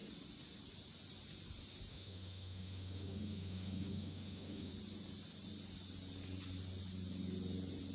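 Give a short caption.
Steady high-pitched drone of an insect chorus, over a low hum that swells slightly now and then.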